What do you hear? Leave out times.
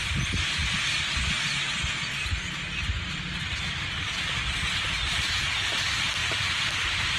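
A huge flock of small black birds calling all at once from bare trees and the air, a dense steady chatter that blurs into a hiss.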